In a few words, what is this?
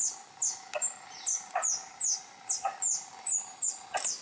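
animal call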